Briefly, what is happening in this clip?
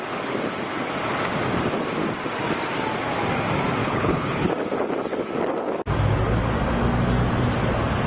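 Outdoor noise at a burning overturned semi truck: a steady rushing hiss throughout.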